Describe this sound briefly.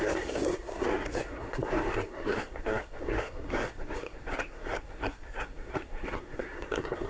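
Frozen milk ice being bitten and chewed close to the microphone: dense, rapid crunching and cracking.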